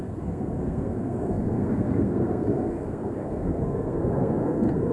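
Two de Havilland Vampire jet fighters flying overhead, their Goblin turbojets making a steady, low rumbling jet noise.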